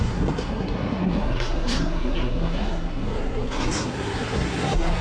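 A few sharp clicks and knocks as glass shop entrance doors are pushed open and walked through, over a steady low rumble.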